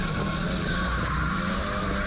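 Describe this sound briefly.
Two drift cars running in tandem, heard from a camera mounted on the chasing BMW. An engine revs up and falls back over and over, and tyres squeal through the slides.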